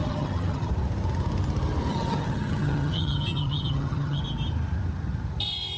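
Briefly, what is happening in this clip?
Low steady rumble of a motorcycle ride through jammed traffic, with vehicle horns.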